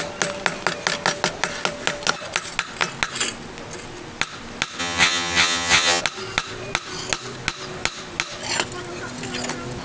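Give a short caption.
Hand hammer beating a steel knife blade on a post anvil in a steady rhythm.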